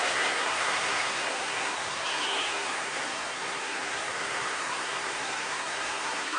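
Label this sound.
wind noise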